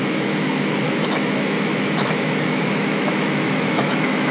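Steady background hiss with a faint hum, broken by a few light computer mouse clicks, several of them in quick pairs.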